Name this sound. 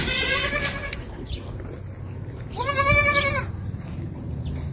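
goat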